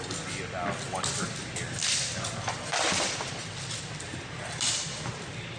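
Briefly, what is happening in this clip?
Training flail and sword striking shields and each other in sparring: about four sharp cracks.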